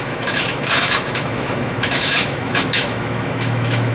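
Hands handling the plastic parts of an RC monster truck during assembly: irregular rustling and light clicks, busiest about one and two seconds in. A faint low steady hum comes in near the end.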